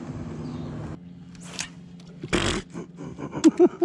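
A spinning rod cast with the reel's bail left closed: a quick swish and then a loud thump as the lure stops short. A person then laughs in short bursts that fall in pitch, several a second, near the end.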